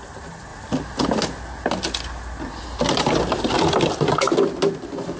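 Empty plastic water bottles being handled and set down on concrete, giving irregular crackles, crinkles and light knocks, thickest through the middle.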